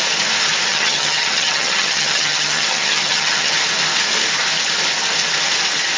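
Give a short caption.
Bathtub faucet running into a partly filled tub, a steady gushing splash of water into water as the bath fills.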